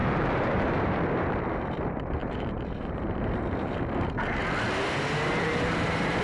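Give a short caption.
Loud, buffeting wind noise on the microphone of a tail-mounted keychain camera on an AXN foam RC plane.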